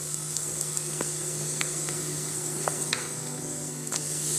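Hot sesame oil sizzling steadily in a small stainless steel pan, tempering mustard seeds with asafoetida and fenugreek powder, with a few scattered small pops from the mustard seeds.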